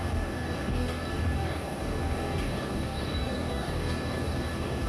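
Helicopter in cruising flight heard from inside the cabin: a steady rotor and engine drone with a rough low throb and a faint steady high whine.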